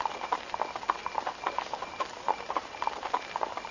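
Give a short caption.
Horse hooves clip-clopping steadily on cobblestones, a dense run of quick clicks, with two low thuds.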